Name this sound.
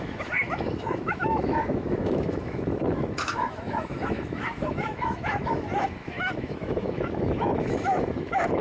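dog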